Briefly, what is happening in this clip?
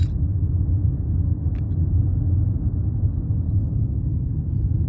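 Steady low road and engine rumble inside a moving car's cabin, with a few light clicks and rattles scattered through.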